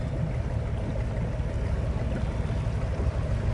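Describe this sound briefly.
Small motorboat's engine running steadily while keeping pace with the vehicle on the water.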